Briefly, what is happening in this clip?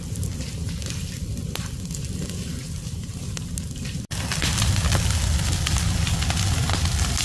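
Steady sizzling, as of food frying, dotted with sharp crackles and pops.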